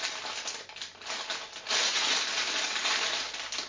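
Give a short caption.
A clear plastic bag full of Lego pieces crinkling and rattling as it is handled and turned over in the hands.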